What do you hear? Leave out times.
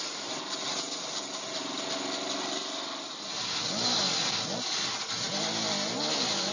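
Electric sander/polisher with a 40-grit fiber resin disc grinding down MIG welds on a steel patch panel.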